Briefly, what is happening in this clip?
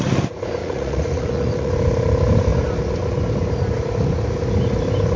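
Sendaren kite hummer on a large flying kite droning in the wind: a steady buzzing tone, with wind noise on the microphone.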